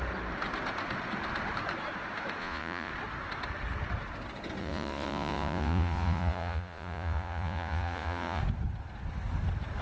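A 10¼-inch gauge miniature steam locomotive, a model of an LB&SCR Terrier 0-6-0 tank engine, running with its train of riding cars, its wheels rumbling over the track. The rumble grows as the train draws nearer in the second half.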